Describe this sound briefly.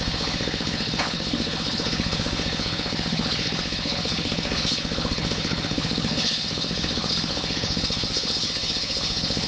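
Stationary single-cylinder diesel engine running steadily, belt-driving a large circular sawmill blade.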